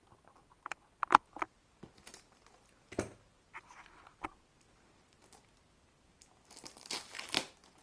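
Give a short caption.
Cellophane shrink-wrap on a product box crinkling and crackling as it is handled, in scattered bursts with a few sharp clicks.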